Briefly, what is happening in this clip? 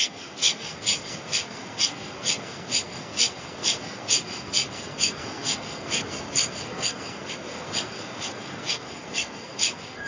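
Kundalini breath of fire.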